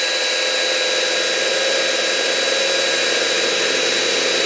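Ryobi cordless drill running at a steady speed with a steady high whine as a small bit bores holes in a plastic bottle cap.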